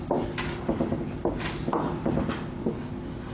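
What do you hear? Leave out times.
Marker pen drawing on a whiteboard.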